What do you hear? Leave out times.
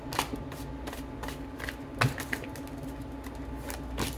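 A tarot deck being shuffled by hand: faint, scattered soft clicks and flicks of the cards.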